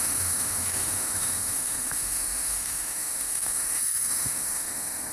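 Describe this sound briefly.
Andouillette sausages sizzling on an indoor grill: a steady hiss of fat frying in the drip tray, with scattered spits and pops.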